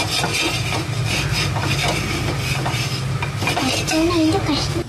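A flat metal spatula scrapes and taps against an earthen clay pan (manchatti) as it works under a roasting flatbread. The scrapes come quick and irregular over a steady low hum.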